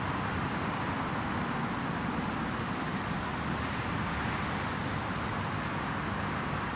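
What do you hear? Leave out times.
Steady outdoor background noise.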